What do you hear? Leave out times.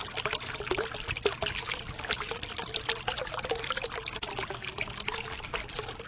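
Spray from an Aisitin floating solar fountain pump falling back onto a garden pond's surface: a steady splashing patter of droplets, with a faint steady hum underneath.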